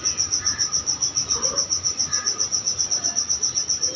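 A cricket chirping in the background: a faint, high-pitched, evenly pulsed trill of about seven pulses a second, keeping up steadily.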